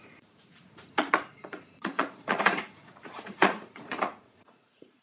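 Pine boards and steel pipe clamps being handled on a workbench: a series of sharp wooden knocks and clunks as the boards are set down against each other and onto the clamps, which stop about a second before the end.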